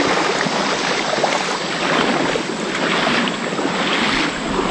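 Footsteps walking over a sandbar, soft crunches in damp sand, over a steady outdoor hiss.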